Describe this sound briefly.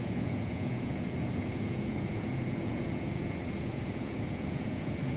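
Wood-grain heat-transfer sublimation machine for aluminium profiles running: a steady mechanical hum and whine from its motors and fans.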